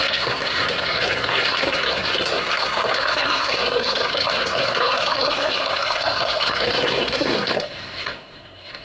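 Kitchen tap running steadily into the sink as raw liver is rinsed under it. The water stops suddenly about seven and a half seconds in.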